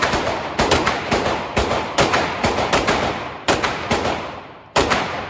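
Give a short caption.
9mm gun fired semi-automatically through a full magazine.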